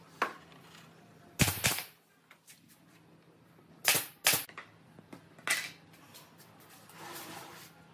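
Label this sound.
wood knocks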